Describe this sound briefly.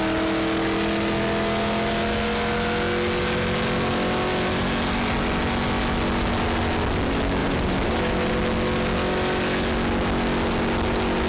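Stock car's V8 engine at full speed, heard loud inside the cabin with road and wind roar.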